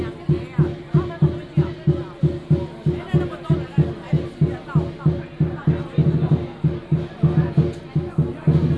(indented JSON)
{
  "title": "拱天宮, 苗栗縣通霄鎮 - In the square of the temple",
  "date": "2017-03-09 10:30:00",
  "description": "In the square of the temple",
  "latitude": "24.57",
  "longitude": "120.71",
  "altitude": "6",
  "timezone": "Asia/Taipei"
}